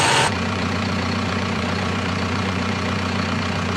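Heavy-equipment diesel engine running loud with a steady whine, which changes abruptly about half a second in to a steady, lower idle.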